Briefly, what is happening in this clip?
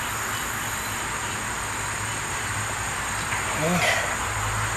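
Steady, high-pitched drone of insects in the background.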